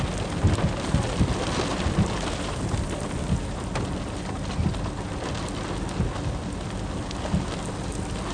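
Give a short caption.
Rain falling steadily in a thunderstorm, with scattered low rumbles and thumps.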